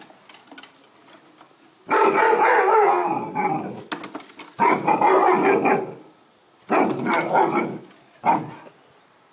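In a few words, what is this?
dog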